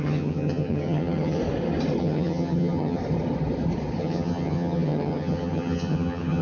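Car driving, its steady engine and road noise heard from inside the cabin as a low, even rumble, with a few faint clicks.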